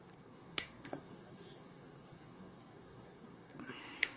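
Small sharp clicks from hands working a small hand tool and thin wire leads. There is one loud click about a second in and a fainter one just after, then a cluster of clicks with light rustling near the end.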